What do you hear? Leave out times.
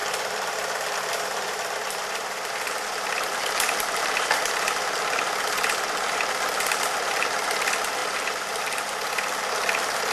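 Film projector running: a steady mechanical whir.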